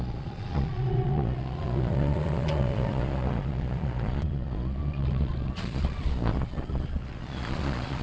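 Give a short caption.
Trawler deck at sea: the ship's engine drones steadily under wind buffeting the microphone and the rush and splash of seawater, with a few knocks now and then.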